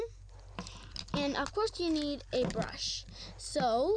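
A voice talking softly, with two short sharp clicks about a second and two and a half seconds in from the plastic toy-phone lip gloss case being handled.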